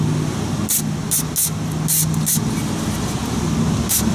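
Aerosol brake cleaner sprayed in about seven short hissing bursts onto a brake caliper bracket and its pad clips to clean them.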